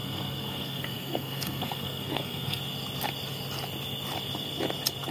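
Steady high-pitched chorus of night insects such as crickets, with a few faint scattered clicks.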